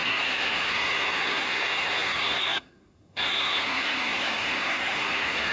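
Steady hiss, even and fairly loud, with no speech. A little over two and a half seconds in it drops out to near silence for about half a second, then resumes.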